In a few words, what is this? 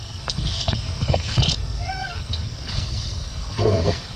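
baby monkey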